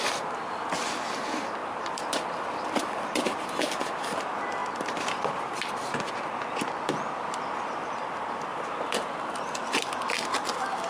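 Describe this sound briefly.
Cardboard shipping box being handled and opened by hand.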